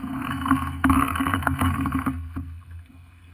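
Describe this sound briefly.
Water rushing along the hull of a sailing yacht under way, over a steady low rumble.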